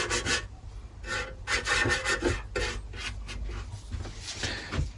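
A brush rubbing paint stripper onto the painted sheet-metal case of an Optimus 111 stove: faint, scratchy strokes coming in several short runs.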